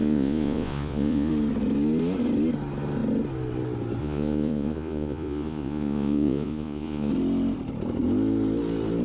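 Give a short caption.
KTM XC 300's single-cylinder two-stroke engine being ridden on a trail, revving up and dropping back again and again.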